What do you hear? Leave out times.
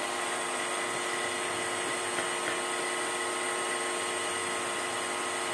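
Electric hand mixer starting up and beating egg whites in a steel bowl, a steady motor whine.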